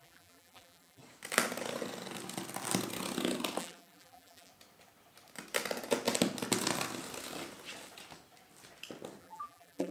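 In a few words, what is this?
cardboard box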